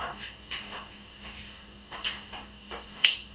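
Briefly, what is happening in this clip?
An African grey parrot in its wire cage making light, irregular clicks and taps.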